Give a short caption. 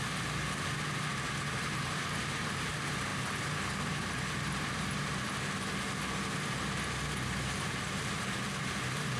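Self-propelled GB 7150 green bean harvesters running steadily while picking. The engines give a low, even drone under a broad rush of working machinery.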